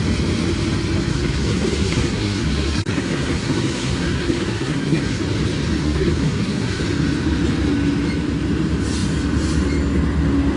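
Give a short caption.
Freight train of loaded petroleum tank cars rolling past at close range, steel wheels rumbling and clacking steadily on the rails.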